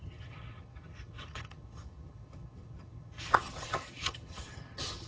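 Paper pages of a marker colour-chart booklet being turned: faint rustling, with a few light ticks about three and a half seconds in.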